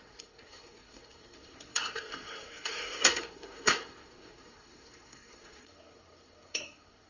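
Metal pot lid clattering as it is handled and set onto a saucepan, ending in two sharp clanks about three and a half seconds in. Near the end, a single small ringing clink.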